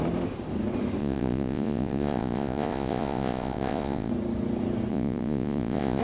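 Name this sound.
motorcycle engine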